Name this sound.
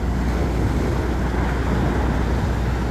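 ocean waves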